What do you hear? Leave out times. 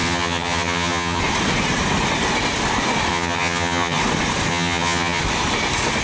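Train horn sounding one long blast.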